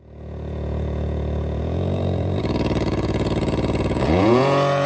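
Can-Am Maverick R's turbocharged three-cylinder engine running through a 3-inch muffler-delete straight pipe. It holds a low steady note, then revs up sharply about four seconds in and holds the higher pitch.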